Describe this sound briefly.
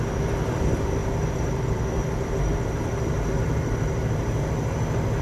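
Peterbilt 359 truck's diesel engine and drivetrain running steadily under way, a low rumble heard from inside the cab.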